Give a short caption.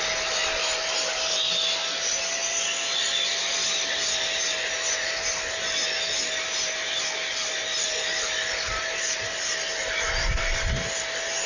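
Small angle grinder with a red abrasive disc running with a constant whine while it grinds down weld beads on a steel exhaust tube. Cleaning up the welds.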